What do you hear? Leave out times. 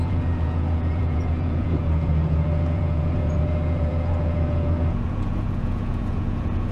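John Deere 7700 tractor's diesel engine running steadily, heard from inside the cab, with a Loftness stalk shredder running behind it through cornstalks.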